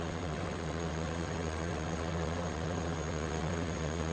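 Excavator's Cummins diesel engine, from a machine that had been sitting abandoned, running steadily at an even speed.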